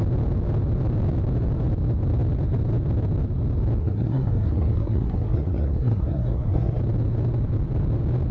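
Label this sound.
rumble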